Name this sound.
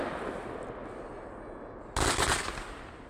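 firework cake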